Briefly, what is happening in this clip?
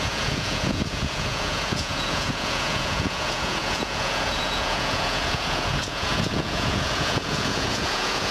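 A 15-inch-gauge train rolls slowly past on the next track, its wheels rumbling and clicking over the rail joints.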